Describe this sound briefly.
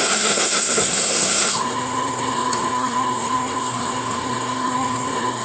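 Metal lathe running steadily, its motor and gearing giving a constant whine.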